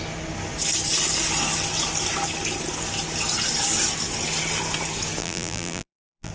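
Water poured in a steady stream from a jug into a cast aluminium cooking pot, splashing onto sliced tomatoes and meat. The pouring starts about half a second in and stops abruptly near the end.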